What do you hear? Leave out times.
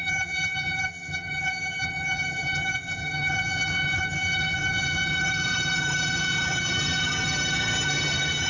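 Level-crossing alarm of the Nippon Signal Japan type sounding loud and steady at a crossing with Alkmaar-model barriers, while a passenger train approaches and passes.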